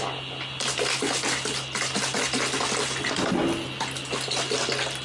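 Liquid sloshing inside plastic sensory bottles of water and baby oil, with the bottles knocking and clicking against a wooden table as they are handled and set down.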